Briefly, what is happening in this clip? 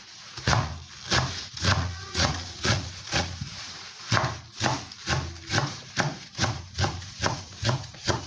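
Kitchen knife chopping cocoyam leaves on a wooden cutting board.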